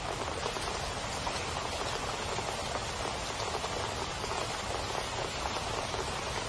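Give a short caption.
Heavy rain splashing into standing water on a flat surface: an even, unbroken hiss of many drops.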